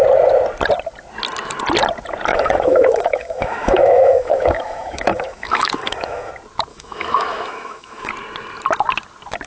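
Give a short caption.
Underwater sound through a waterproof action camera's housing: muffled sloshing and bubbling water in irregular surges, with scattered sharp knocks against the case.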